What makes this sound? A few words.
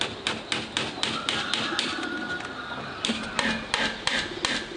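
rooster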